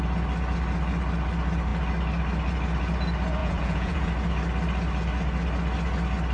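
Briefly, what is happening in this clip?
Diesel locomotive engine idling: a steady, unchanging low hum.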